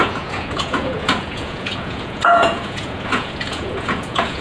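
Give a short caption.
Scattered small clinks and scrapes of fingers and utensils on stainless steel plates and bowls as rice and dal are eaten by hand.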